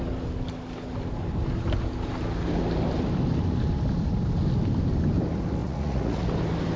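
Strong wind buffeting the microphone over waves washing against shoreline rocks, with the steady hum of a passing speedboat's engine, which settles to a lower note about two and a half seconds in.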